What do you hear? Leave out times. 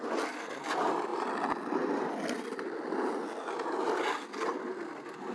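Skateboard wheels rolling over the rough concrete of an empty swimming pool as the rider carves its walls.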